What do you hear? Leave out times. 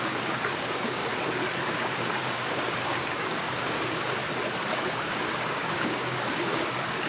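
Shallow rocky forest stream running over stones in small cascades: a steady rush of water, with a thin, steady high-pitched whine above it.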